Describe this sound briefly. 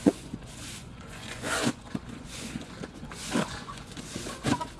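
A broom sweeping bare dirt ground.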